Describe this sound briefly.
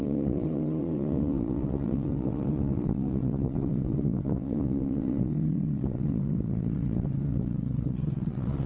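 Honda ADV scooter's single-cylinder engine running under way.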